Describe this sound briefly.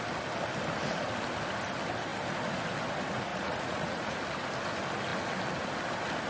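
Small rocky trout stream rushing over a shallow riffle: a steady wash of running water.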